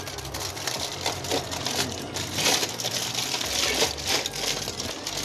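Aluminium foil being crinkled and peeled open by hand, an uneven run of crackling rustles.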